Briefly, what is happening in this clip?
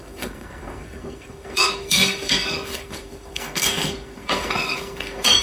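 Cutlery clinking against plates and dishes.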